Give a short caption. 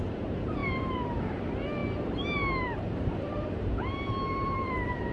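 A kitten meowing: about four high meows that fall in pitch.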